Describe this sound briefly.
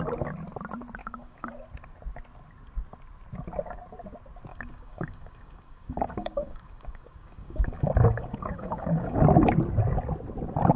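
Seawater splashing and sloshing at the surface close to the camera as a swimmer moves through the water, in irregular bursts.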